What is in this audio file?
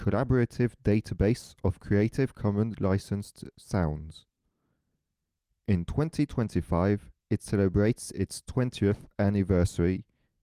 Speech > Solo speech
I thought it would be nice to re-make that project, adding in the little 20th birthday celebration. Trying to articulate and separate the words for editing. In hindsight, not very natural but hey we will see once the project flourished and is chopped up! Also having a headache all day doesn't help. But maybe it's the right continuity to re-make a project from user Stomachache? 2025 May 06.